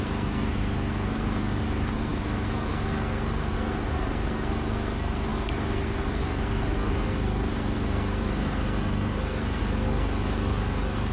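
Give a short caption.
Steady low background rumble with a faint, even hum through it.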